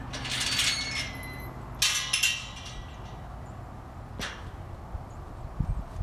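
Several short bursts of metallic clinking and rattling, the loudest about two seconds in and a shorter one about four seconds in, over a faint low hum.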